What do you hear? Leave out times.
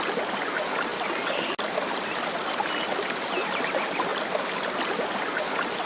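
Shallow rocky creek running steadily, its water spilling over stones in a small riffle into a pool.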